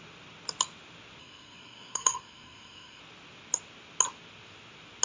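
Computer mouse clicks, about six over a few seconds, several heard as a quick press-and-release pair, against near silence.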